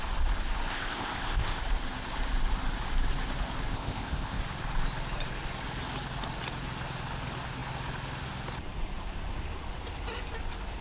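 A steady low engine hum from an unseen motor, with a few light clicks and scrapes of a small hand tool working dry clay soil.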